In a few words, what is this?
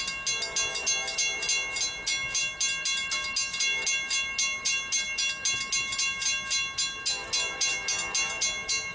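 crossing bell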